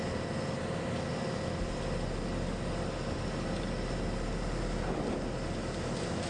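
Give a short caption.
Heavy diesel paving machinery and trucks running steadily, with a steady high whine over the engines.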